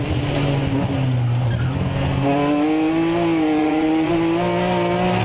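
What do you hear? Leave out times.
BMW Z4 M Coupe race car's straight-six engine heard from inside the cockpit at racing speed, pitch climbing through the gears and dropping sharply several times as the driver lifts and brakes for corners.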